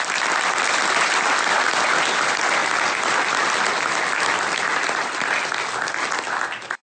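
Audience applauding: dense, even clapping that stops suddenly near the end.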